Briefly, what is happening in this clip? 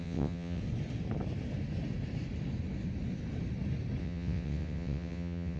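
Freight cars rolling past on the rail line: a steady low rumble with a few scattered knocks from the wheels, mixed with wind buffeting the microphone.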